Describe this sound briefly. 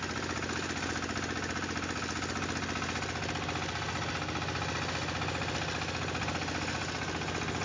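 Mini rice milling machine running steadily under load with its drive engine while milling paddy, milled rice pouring from the outlet chute.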